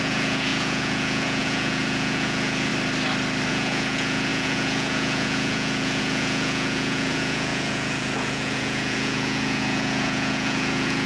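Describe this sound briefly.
A fire engine's motor running steadily at a constant speed, with a steady hiss over it.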